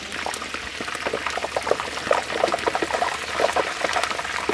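Hot oil in a turkey-fryer stockpot bubbling and crackling around a turkey held down in it on the lifting hook: a dense, continuous crackle of many small pops over a steady hiss.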